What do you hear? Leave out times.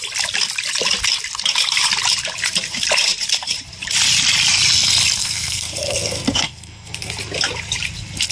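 Small jilebi (tilapia) fish being rinsed by hand in water: water sloshing, splashing and trickling in surges as the fish are rubbed and turned.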